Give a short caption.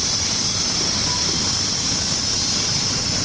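Freight train rolling past at a steady pace, its wagons' wheels on the rails making a continuous hiss.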